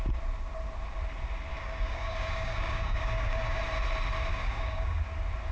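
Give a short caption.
Airflow buffeting the microphone of an action camera on a tandem paraglider in flight.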